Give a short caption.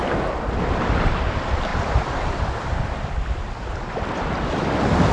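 Small waves washing in and breaking at the edge of a sandy beach.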